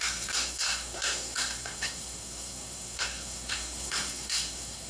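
A utensil scraping and knocking against a blender jar to empty out ground pork cracklings onto a plate. There is a quick run of clicks and scrapes in the first second and a half, a pause, then a few single knocks about half a second apart.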